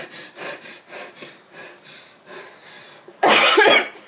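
A person coughs loudly once near the end, after a few seconds of only faint sound.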